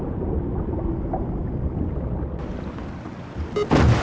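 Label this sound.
underwater bubbling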